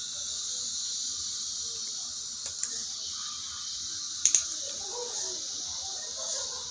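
Orthodontic hand instruments clicking as they work on lower braces: a few short, sharp clicks, the loudest a quick double click about four seconds in, over a steady high hiss.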